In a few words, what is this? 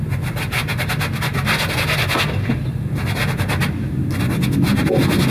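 cordless drill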